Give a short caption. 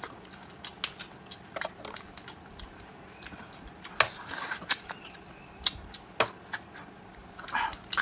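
Close-up eating sounds of a braised sheep's head being pulled apart by hand and eaten: wet tearing of meat and skin, chewing and lip smacks, with scattered sharp clicks.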